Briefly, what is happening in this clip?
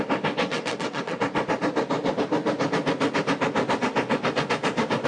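LMS Stanier Black Five steam locomotive passing with a rapid, regular chuff of exhaust beats, together with the clatter of its carriages on the rails.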